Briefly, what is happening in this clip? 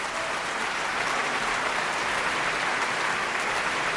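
Large audience applauding at the close of a performance.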